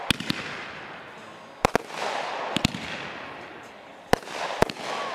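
Fireworks shells bursting: sharp bangs, mostly in close pairs, coming every second or two, each followed by a fading hiss.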